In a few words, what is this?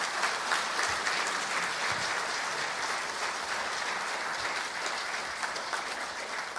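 applause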